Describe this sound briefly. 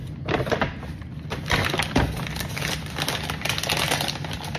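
Brown paper takeout bags rustling and crinkling as they are unfolded and rummaged through by hand: a dense run of crackles with a few brief lulls.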